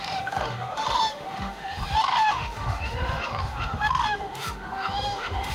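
A large flock of common cranes calling in flight, many trumpeting calls overlapping without a break, loudest about two seconds in.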